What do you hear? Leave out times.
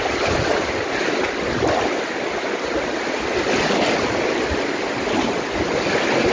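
Small waves washing in over sand at the water's edge, surging and easing in repeated swells.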